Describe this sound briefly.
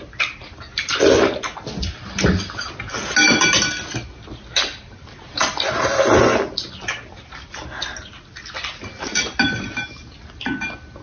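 Eating at a table: quiet chewing and mouth sounds, with scattered clicks of chopsticks and spoons against ceramic bowls, a few ringing briefly.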